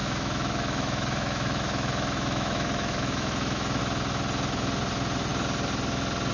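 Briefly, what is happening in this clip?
Stationary engine running a belt-driven rice milling machine, a steady mechanical running note with the mill's vibration.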